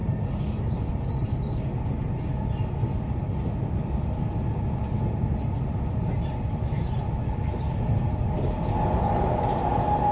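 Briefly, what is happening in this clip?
Kawasaki Heavy Industries C151 metro train running on the line, heard from inside the carriage: a steady low rumble of wheels on track with scattered light clicks.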